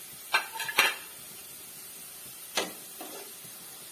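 Metal slotted spatula clinking and scraping against a plate of fried chips: a quick cluster of clinks about half a second in, and another clatter near three seconds.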